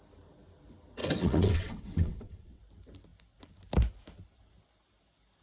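Handling noises at a top-loading washing machine: a scraping rustle about half a second in, then a single sharp thunk about three and a half seconds in.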